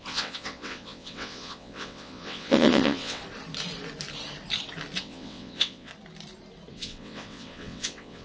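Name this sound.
rooster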